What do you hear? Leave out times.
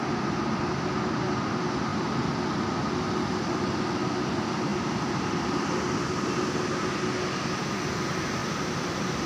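Steady hum and whine of a WAG-9 electric locomotive's cooling blowers and machinery.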